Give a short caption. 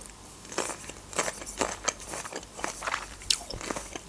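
Chewing a slice of fresh nectarine close to the microphone.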